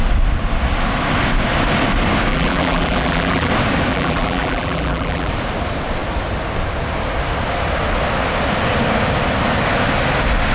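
Heavy storm surf from typhoon-driven waves, a continuous dense wash of breaking water that swells and eases slowly, with wind buffeting the microphone in low rumbles at the start and again near the end.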